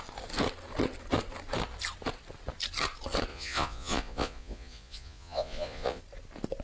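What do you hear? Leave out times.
Hard clear ice being bitten and chewed right at a lapel microphone.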